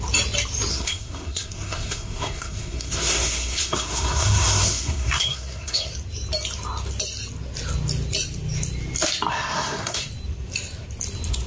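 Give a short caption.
Metal fork clinking and scraping against a ceramic bowl as fried instant noodles are forked up, amid close-miked chewing.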